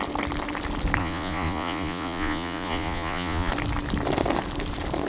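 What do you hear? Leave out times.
Liquid boiling in a cooking pot.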